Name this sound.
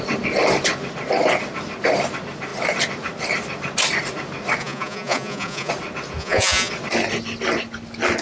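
dog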